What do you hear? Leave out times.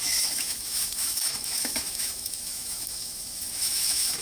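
Perforated metal pizza peel scraping and sliding on the stone floor and metal mouth of a gas-fired Solo Stove Pi Prime pizza oven in several short scrapes, as the pizza is pulled forward, turned and slid back in. Under it the oven's burner keeps up a steady hiss and low rumble.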